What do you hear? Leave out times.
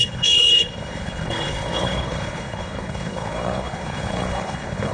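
A group of two-stroke mopeds running and revving, their engine notes rising and falling as they ride off together.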